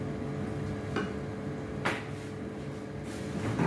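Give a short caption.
Wooden spatula stirring and scraping food in a nonstick pot on the hob, with a light sizzle and scattered knocks of the spatula against the pot, over a steady hum.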